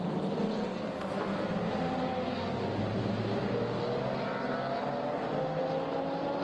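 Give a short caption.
Several racing car engines on the circuit, overlapping and continuous, their pitch climbing and dropping as the cars accelerate, shift and lift through the corners.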